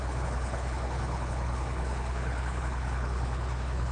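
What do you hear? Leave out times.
Case IH 2388 combine running steadily.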